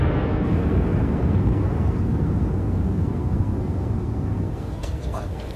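A low, dense rumble that slowly fades, with a few faint clicks near the end.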